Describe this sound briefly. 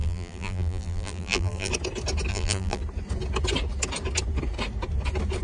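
Steel wrenches clicking and clinking against the bolts and nuts of a cast-iron pump flange as they are worked loose, in scattered small irregular clicks over a low steady hum.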